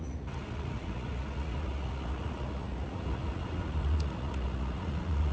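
City street noise: a steady rumble of passing road traffic.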